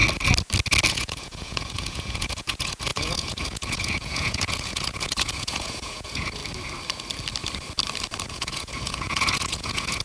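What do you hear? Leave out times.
Typhoon wind and wind-driven spray buffeting the camera microphone.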